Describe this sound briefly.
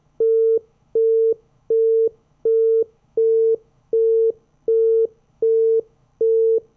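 Telephone engaged (busy) tone.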